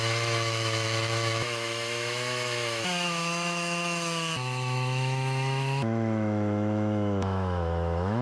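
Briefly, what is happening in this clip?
Two-stroke chainsaw in a chainsaw mill at full throttle, ripping lengthwise through a cedar log on the first skim cut. The engine note dips and recovers several times as the saw bogs in the wood.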